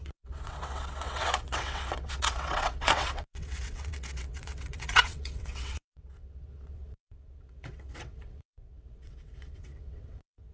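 Scissors snipping through paper, with sharp crunchy cuts and paper rustling as sheets are handled. The loudest snip comes near the middle. Several short takes are spliced together, each with a low hum underneath.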